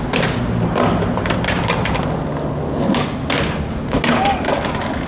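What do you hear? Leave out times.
Skateboard wheels rolling on pavement, broken by a series of sharp wooden clacks as the board is popped and lands.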